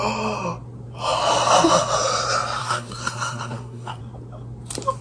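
A young man's excited, wordless vocal reaction: a held 'ooh' in the first second, then a long breathy gasp of about two seconds, then quieter scattered breaths.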